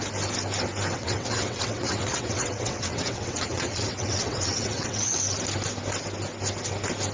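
Young white rabbit chewing a slice of watermelon: a quick, irregular run of faint crunchy bite-and-chew clicks.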